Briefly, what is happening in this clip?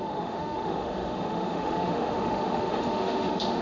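A steady hum made of several constant tones.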